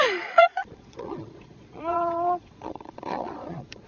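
Short wordless voice sounds: a loud cooing call that rises and falls in pitch at the start, a softer one about a second in, and a held higher note at about two seconds, the kind of noises made over a cute animal.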